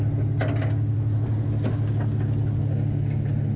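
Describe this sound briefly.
Crab boat's engine running with a steady low drone, under scattered sharp clacks of Tanner crabs being tossed and knocked about on a metal sorting table.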